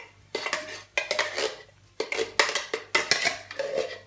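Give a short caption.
Metal spoon scraping and clinking against a tin can and an enamel pot as chili kidney beans are spooned out of the can, in a quick, irregular run of clinks and scrapes.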